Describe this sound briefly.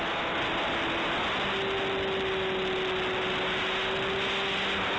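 Brushless electric motor and propeller of a Minimag RC plane at high throttle, picked up by the onboard camera right behind the prop: a loud rushing noise with a steady hum whose pitch drifts slightly with throttle.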